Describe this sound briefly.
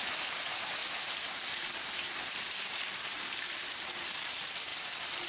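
Heavy rain pouring down onto a concrete walkway and lawn, a steady, even hiss.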